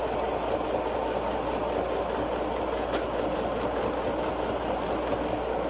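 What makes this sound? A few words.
sewing machine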